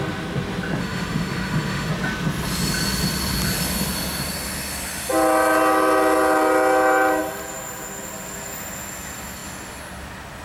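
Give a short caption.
Freight locomotive air horn sounding a steady multi-note chord in three blasts.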